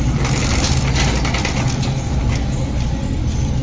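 Wire shopping cart rolling on a store floor, its basket and wheels rattling and clicking, over a steady low hum.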